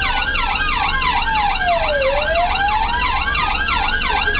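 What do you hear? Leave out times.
Police car sirens.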